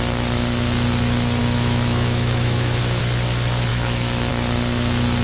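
Steady hiss of analog television static, with a constant low electrical hum underneath.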